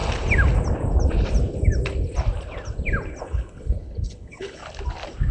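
Elephants sloshing and splashing in the waterhole, over a rough low rumble. Birds call throughout in repeated short falling notes.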